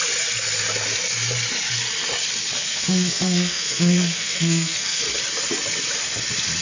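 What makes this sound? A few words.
water tap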